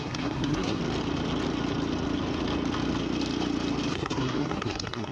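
Go-kart's small engine running steadily under power while driving, with a few short rattling clicks near the end.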